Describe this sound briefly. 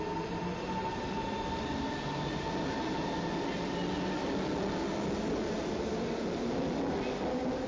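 Singapore MRT train pulling out of the station, its electric traction motors whining and rising steadily in pitch as it gathers speed. The carriages rumble past close by.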